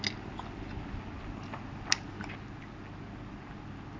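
A man chewing a mouthful of yong tau foo, close to a clip-on microphone, with faint scattered mouth clicks and one sharper click about two seconds in.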